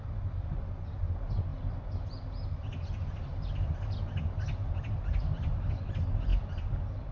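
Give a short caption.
Birds chirping and squawking over a car's steady low rumble.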